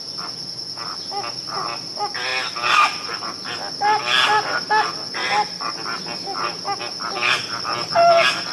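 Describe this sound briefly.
A flock of flamingos calling.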